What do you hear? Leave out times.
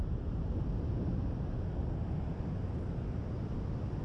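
Ocean surf washing and breaking against rocks, with wind buffeting the microphone: a loud, steady rushing noise.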